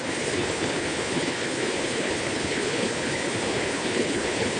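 Steady rush of a small waterfall pouring into a swollen, muddy river.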